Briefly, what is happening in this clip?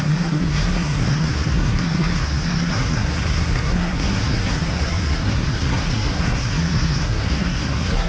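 Honda VFR800's V4 engine running at a steady cruising speed, with wind rushing over the microphone.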